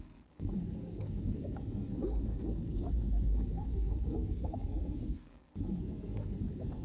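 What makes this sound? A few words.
underwater ambience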